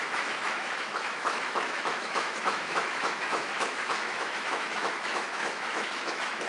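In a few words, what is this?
crowd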